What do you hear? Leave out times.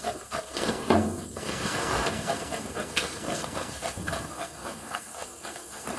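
A small dog panting close by, over scattered rustling and light knocks of debris being stepped on and moved.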